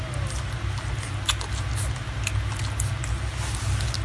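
Newborn Labrador Retriever puppies suckling at their mother, with scattered wet smacking clicks over a steady low rumble. A short falling puppy whimper sounds right at the start.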